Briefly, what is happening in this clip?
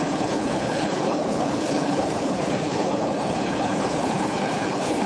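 Hanshin Railway electric train running through the station at speed without stopping.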